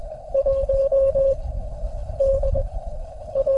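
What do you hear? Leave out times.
Morse code from the LNR Precision LD-11 transceiver's speaker.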